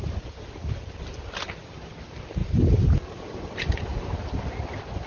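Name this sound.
wind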